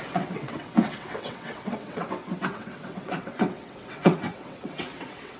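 Irregular light clicks and taps, one or two a second, of hands handling small hard parts and tools.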